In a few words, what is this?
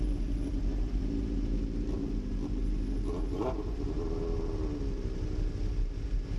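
motorcycle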